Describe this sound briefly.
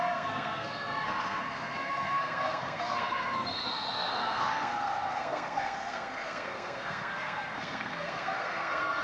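Basketball gym sound: players and spectators calling out and chattering, echoing in the arena.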